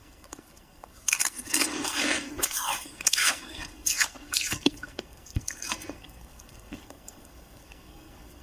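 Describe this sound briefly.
Someone biting into and chewing fluffy freezer frost, giving crisp crunches in several bursts with pauses between them.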